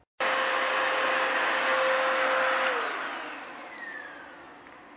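Bissell PowerEdge Pet 81L2A corded hard-floor vacuum cuts in suddenly, running with a steady whine. About three seconds in it is switched off and its motor winds down, the whine falling in pitch as it fades.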